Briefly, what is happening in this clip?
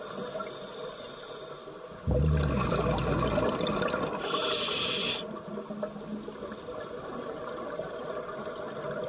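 Scuba breathing through a regulator underwater.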